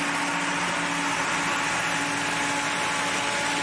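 A farm tractor's engine runs steadily while it powers a towed Jacto sprayer that blows a disinfectant mist. It makes an even, loud hiss over a constant engine hum.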